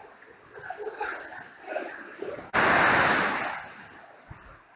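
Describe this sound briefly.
Niagara River whitewater rapids rushing and churning.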